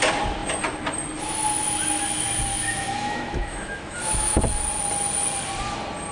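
Workshop machinery whining steadily at a high pitch, cutting out and back in several times with small shifts in pitch, with a few sharp metallic knocks about a second in and again near the middle.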